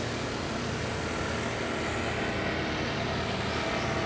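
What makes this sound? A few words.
outboard motor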